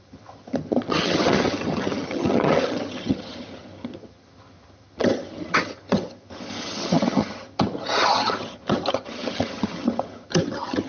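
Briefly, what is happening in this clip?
Cardboard Lego set box being handled and opened, with paper rustling and thunks.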